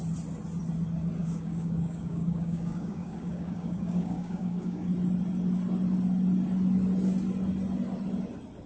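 The PAZ 32054 bus's ZMZ-5234 V8 petrol engine heard from inside the bus, pulling with a steady hum that rises slowly in pitch and grows louder as the bus gathers speed, then falls away sharply near the end.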